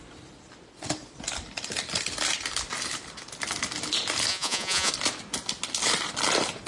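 Foil wrapper of a Topps Holiday baseball card pack crinkling and tearing as it is opened by hand, starting about a second in with irregular crackles and sharp rips.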